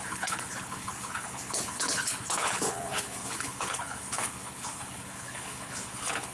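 Metal spoon clinking and scraping against the side of an aluminium stock pot as meat is shifted and basted, a string of irregular sharp clinks over a steady low hum.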